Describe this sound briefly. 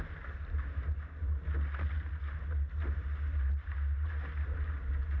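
Water rushing and splashing along the hulls of a Dart catamaran sailing at speed, a continuous hiss of spray, over a heavy steady low rumble of wind buffeting the hull-mounted camera.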